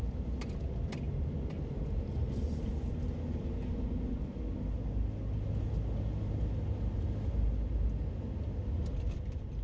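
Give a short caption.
A car driving along town streets, heard from inside the cabin: a steady low rumble of engine and road noise.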